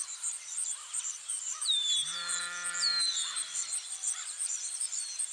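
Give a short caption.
Countryside ambience fading in: a steady pulsing insect buzz and repeated short bird chirps.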